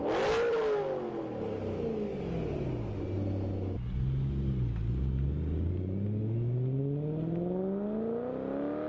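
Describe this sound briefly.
BMW E92 M3's S65 V8 revved in quick blips through a Meisterschaft GT exhaust, each rev rising sharply and dropping back; the earlier blips are with the catalytic converters in place, the later ones with Turner test pipes (cat delete) and a sharp crackle on top.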